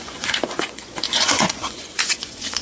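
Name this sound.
shrink wrap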